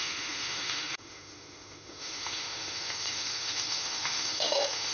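Chicken pieces and chopped tomato sizzling in butter in a nonstick frying pan while a spatula stirs them. The sizzle drops away abruptly a little over a second in and comes back about a second later, and there is a sharp knock near the end.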